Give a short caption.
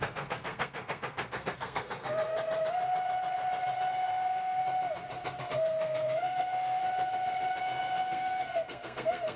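Norfolk & Western M-class 4-8-0 #475 steam locomotive working hard with rapid, even exhaust chuffs.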